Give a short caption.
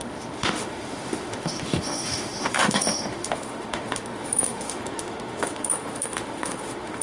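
Cats playing with a string toy on tatami mats: irregular rustles, scuffs and taps of paws and bodies, with short high jingles scattered throughout.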